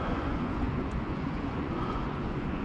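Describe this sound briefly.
Steady low outdoor rumble and hiss with no distinct events.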